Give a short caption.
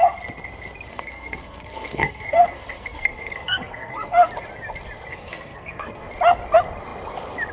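Hunting dog giving about ten short, high yelps at uneven intervals, over a faint steady high ringing.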